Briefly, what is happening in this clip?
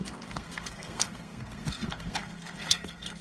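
Kiko-Boer cross goat kids eating grain from a shallow metal pan: a quick, irregular run of crisp crunches and clicks as they chew and their muzzles knock the feed against the pan, over a steady low hum.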